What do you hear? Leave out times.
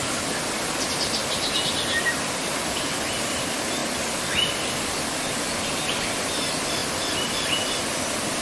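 Steady rush of a waterfall pouring into a pool.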